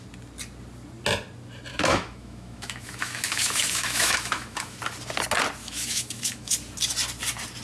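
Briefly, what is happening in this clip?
Kitchen handling noises: scattered clicks, taps and the rustle of baking paper and dough, with several louder knocks like dishes or utensils being set down.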